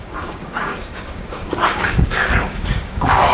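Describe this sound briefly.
Pit bulls barking and yipping as they play-fight.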